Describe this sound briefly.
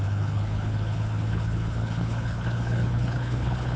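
Champ light aircraft's piston engine and propeller idling at low power, heard from inside the cabin, with the engine note shifting slightly now and then.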